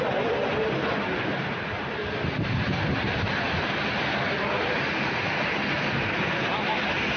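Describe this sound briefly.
Bottling-line machinery and bottle conveyors running, a steady, loud mechanical din without pauses.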